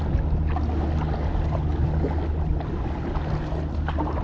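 Kayak paddling on a river: water splashing and dripping from the paddle, with a few light splashes and knocks over a steady low hum.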